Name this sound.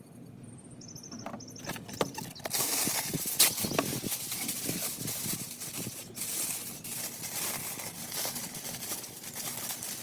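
aluminium foil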